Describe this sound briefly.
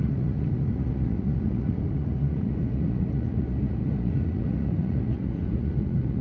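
Steady low roar inside the cabin of a Boeing 737-800 climbing after takeoff: its CFM56-7B engines and the rushing airflow, with a faint hum that fades in and out a few times.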